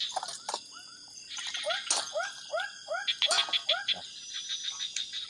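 Frogs calling in a chorus of short arched croaks, several a second in quick runs, over a steady high hiss, with a couple of sharp clicks.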